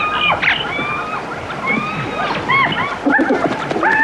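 Many short, high animal chirps, each rising and falling, repeated throughout at several pitches. A louder cluster of lower-pitched calls comes about three seconds in, and another near the end.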